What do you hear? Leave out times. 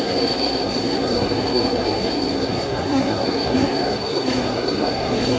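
Saemaeul-ho passenger cars rolling past at a station platform.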